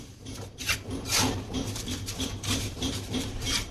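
Steel mason's trowel scraping and spreading wet cement mortar on top of a brick wall: repeated scraping strokes, about two a second, over a low steady hum.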